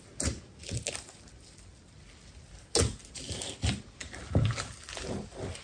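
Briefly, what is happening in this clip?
Glossy slime mixed with clay and foam beads being folded, pressed and squeezed by hand in a glass dish: irregular sticky crackling and popping.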